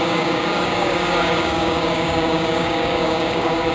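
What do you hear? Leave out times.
Large octocopter hovering, its eight electric motors and propellers making a steady, many-toned buzzing hum.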